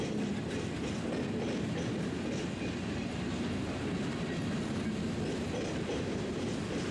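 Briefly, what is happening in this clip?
Freight train cars rolling past, their wheels clattering steadily over the track, with a low steady tone sounding off and on.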